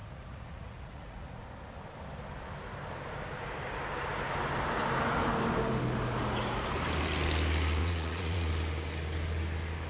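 A passing engine's low, steady drone that grows louder to a peak about seven and a half seconds in and then eases off. A single sharp click comes near the end.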